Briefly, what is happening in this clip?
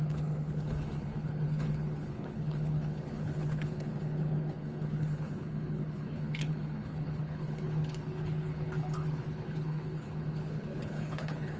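Airliner cabin noise: the jet engines and cabin air system humming steadily with a low drone, as the plane taxis after landing.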